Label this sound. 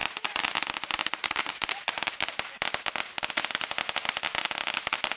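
firecracker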